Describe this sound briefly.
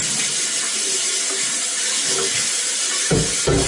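Kitchen sink tap running steadily while a pot is washed under it.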